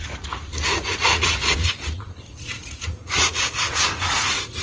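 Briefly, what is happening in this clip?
Hands kneading nixtamal corn masa in a plastic bowl: a run of short rubbing, scraping strokes of the dough against the bowl.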